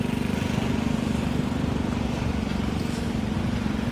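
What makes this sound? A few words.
engine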